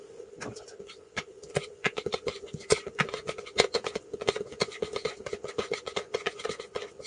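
Metal spoon stirring nearly melted chocolate in a metal bowl over a pan of hot water, clinking and scraping against the bowl several times a second.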